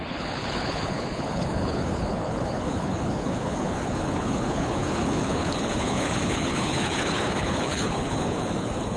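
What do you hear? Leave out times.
Ocean surf washing around a waterproof GoPro held down in the foam.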